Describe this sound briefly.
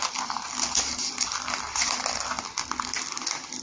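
Origami paper being folded and creased by hand close to the microphone.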